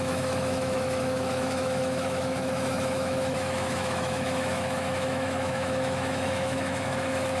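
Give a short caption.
Heavy farm machinery running. First a Claas Axion 830 tractor is heard pushing maize silage on the clamp.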